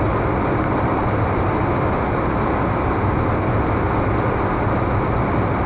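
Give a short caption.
Steady road and engine noise of a car cruising at highway speed, heard from inside the cabin through a dashcam microphone.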